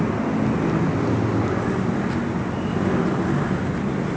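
Steady low rumble of outdoor background noise, with a few faint light ticks.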